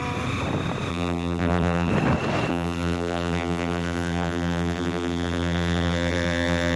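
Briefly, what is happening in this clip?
Motorcycle riding steadily along a road, its engine and wind noise on the microphone running together throughout, with a voice heard briefly at moments.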